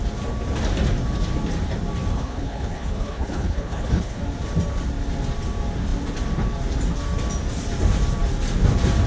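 Truck-mounted hydraulic compactor arm pressing down into a full roll-off dumpster, with the truck's engine and hydraulics running under crunching and cracking debris. A short warning beep repeats steadily throughout.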